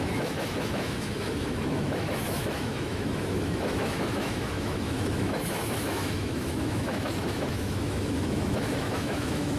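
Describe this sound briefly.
Loaded coal hopper cars of a heavy freight train rolling steadily past, their wheels running over the rails.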